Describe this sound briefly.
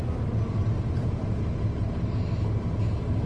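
On-board sound of a 2010 NABI 40-SFW transit bus's Cummins ISL9 inline-six diesel engine, with its engine cooling fans running.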